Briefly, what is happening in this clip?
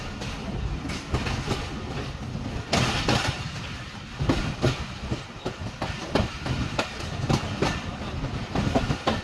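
Passenger train running at speed, heard from on board: a steady rumble of wheels on track with frequent sharp clicks and knocks as the wheels pass over rail joints.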